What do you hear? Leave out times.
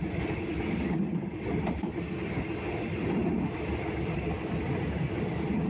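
Train running along the rails, heard from on board: a steady rumble of wheels with scattered knocks over rail joints and points.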